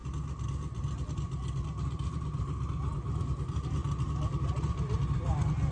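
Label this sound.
car engine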